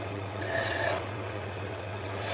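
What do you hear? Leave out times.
Wood lathe running with a steady low hum while a hand-held turning chisel cuts into the spinning wooden spindle in many short scraping strokes, shaping a row of beads.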